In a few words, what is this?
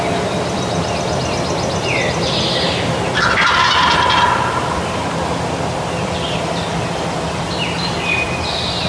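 turkey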